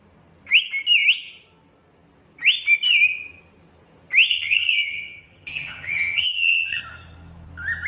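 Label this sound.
cockatiel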